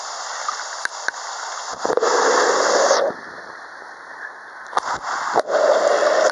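Seawater churning and rushing around a camera being tumbled in a breaking wave. The rush swells loudly twice and drops back between, with several sharp clicks and knocks.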